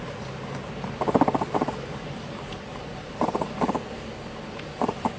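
An animal chattering in short bursts of rapid clicks, three times, with a couple of sharp ticks near the end.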